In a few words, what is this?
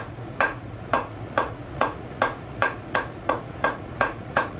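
hammer on anvil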